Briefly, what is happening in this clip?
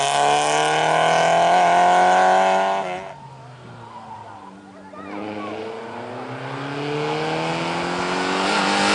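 A small hatchback race car's engine revved hard through a cone slalom, its pitch climbing and falling again and again as the driver accelerates and lifts between the gates.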